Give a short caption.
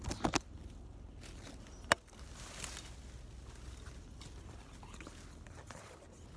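Dry sticks and brush rustling and snapping underfoot.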